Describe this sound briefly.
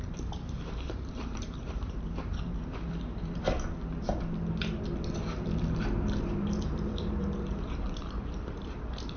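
A person chewing soft food (meatloaf, mashed potato and steamed vegetables) close to the microphone, with scattered sharp mouth clicks over a low steady hum.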